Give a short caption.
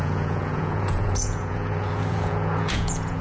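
BMX bike riding in a skatepark bowl: the tyres rolling on the ramp surface give a steady low hum, with sharp knocks and clicks from the bike.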